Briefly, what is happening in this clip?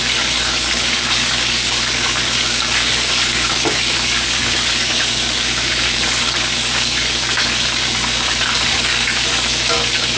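Chicken leg quarters frying in hot oil: a steady sizzle.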